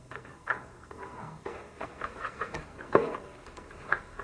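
Light, irregular clicks and taps of a wrench working the top-plate nut of a scooter's front shock absorber, with a slightly louder knock about three seconds in.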